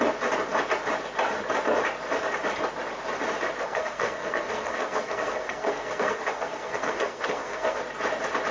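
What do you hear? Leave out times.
Bosch Logixx washing machine's drum turning with a wet load of cotton inside, the clothes and water tumbling with a dense, steady patter of slaps and splashes.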